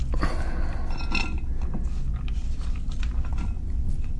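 Sliced celery being moved from a cutting board into a bowl: scattered small clicks, knocks and a light rustle, mostly in the first second and a half, over a low steady hum.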